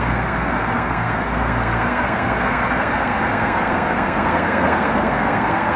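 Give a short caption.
Road traffic noise.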